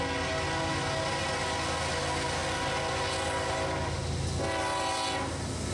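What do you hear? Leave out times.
CSX GE ES40DC locomotive sounding its multi-chime air horn in long blasts.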